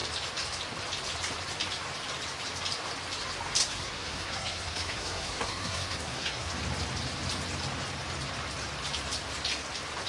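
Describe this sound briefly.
Steady rush of water with a dense patter of small drops and splashes over a low rumble.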